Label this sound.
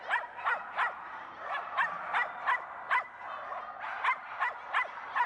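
dog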